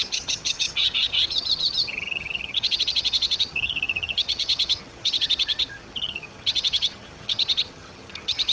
Lithuania, at Gimziskiai mound, wind drama
bush at the lake, some singing birds and then gust of wind arises...
30 May, 15:15